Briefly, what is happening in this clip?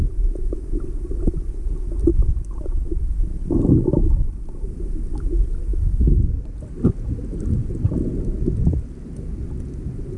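Underwater sound picked up by a submerged camera: a low, muffled rumble of moving water with scattered sharp clicks and crackles, and a few louder swells.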